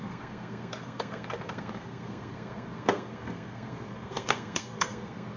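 Plastic push-button lid of a flour canister being fitted and pressed shut: one loud sharp click, then a quick run of three or four lighter clicks and taps as the canister is handled.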